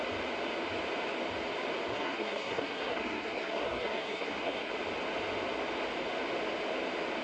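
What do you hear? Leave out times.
Steady road and tyre noise from inside a car cruising on a wet expressway.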